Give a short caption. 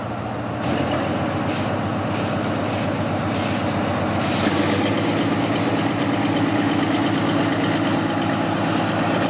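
TU47 narrow-gauge diesel locomotive's engine working hard as it pulls away and passes with its coaches, its note stepping up a few times, with wheels clacking on the rail joints.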